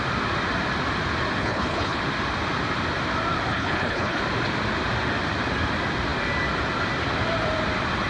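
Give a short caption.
Steady rushing of water pouring out of tube water slides into a churning splash pool.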